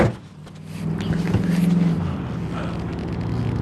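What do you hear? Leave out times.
Knocks, clicks and rubbing from a phone being handled against clothing.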